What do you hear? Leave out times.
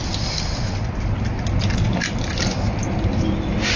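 Light metallic jingling and scattered clinks.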